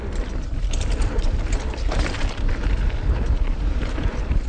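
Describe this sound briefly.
Mountain bike ridden fast on a dirt singletrack: tyres rolling and the bike rattling over the ground, under heavy wind buffeting on the camera microphone, with a few sharp knocks from bumps.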